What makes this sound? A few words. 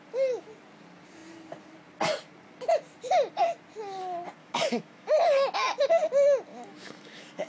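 baby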